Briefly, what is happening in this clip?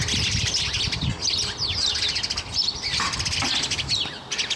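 Many small birds chirping together in a dense, continuous chorus of short overlapping calls.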